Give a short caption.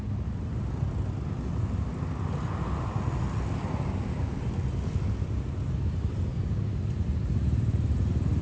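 Motorcycle engines revving as bikes pull away one after another, over a steady rumble of highway traffic.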